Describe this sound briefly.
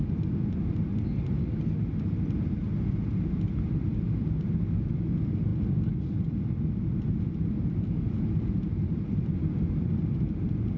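Steady, low-pitched cabin noise of a Boeing 737-800 on approach to land, heard from a seat over the wing: its CFM56-7B turbofans and the airflow over the wing, flaps extended.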